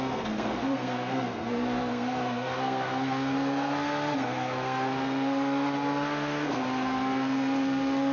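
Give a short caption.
Peugeot 206 S1600 rally car's 1.6-litre four-cylinder engine at stage pace, heard from inside the cabin. It revs high and falls away over and over, with several sudden drops in pitch where the sequential gearbox shifts, as the car accelerates and brakes down through the gears into bends.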